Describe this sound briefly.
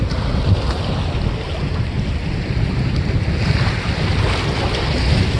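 Wind buffeting the microphone in an irregular low rumble, over the steady wash of sea waves against the breakwater's granite blocks.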